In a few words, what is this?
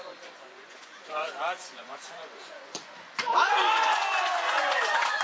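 penalty kick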